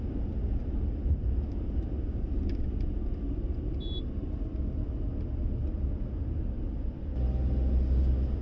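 Steady low rumble of engine and tyre road noise heard inside a car's cabin at highway speed. There is a brief high chirp about four seconds in, and the low drone swells for about a second near the end.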